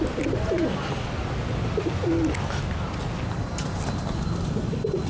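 Domestic pigeons cooing: a few short groups of low, wavering coos, with a few faint ticks between them.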